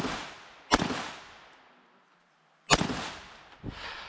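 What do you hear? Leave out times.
Three rifle shots, each echoing briefly: two close together.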